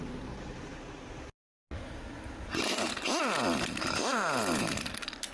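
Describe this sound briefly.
Engine oil from a Royal Enfield Classic 350 pouring steadily out of the sump drain into a metal dish.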